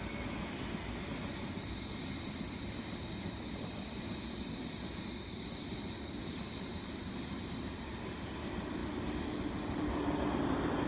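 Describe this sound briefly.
KTX high-speed train running past on the rails.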